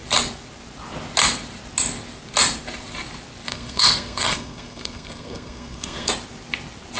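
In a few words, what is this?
slime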